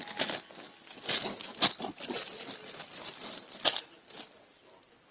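Clear plastic bag crinkling and rustling as a cat pushes its head around inside it, in irregular bursts with two sharper crackles, dying away about four and a half seconds in.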